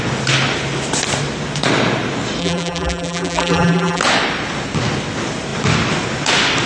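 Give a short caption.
Softball pitching practice: a series of sharp thuds and pops as the ball hits leather gloves, on the pitch into the catcher's mitt and on the throw back. The knocks echo in a large hall.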